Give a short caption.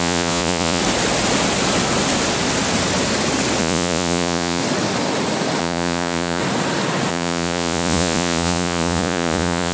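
Water rushing steadily over a low weir and around rocks, a white-water cascade.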